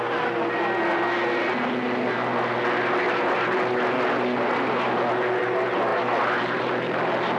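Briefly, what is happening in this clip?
CB radio receiver hissing with static and band noise while tuned for skip, with faint steady whistling tones sitting under the hiss.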